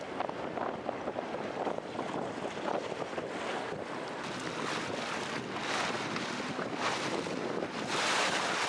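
Wind buffeting the microphone over choppy open sea, with waves slapping and splashing. The hiss swells in gusts a few times in the second half, most strongly near the end.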